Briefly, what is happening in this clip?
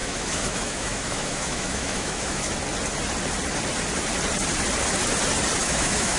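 Steady rain falling on wet paving.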